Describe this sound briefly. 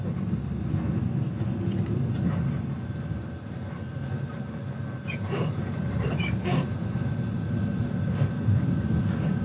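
Steady low engine and road rumble heard from inside a moving bus in city traffic.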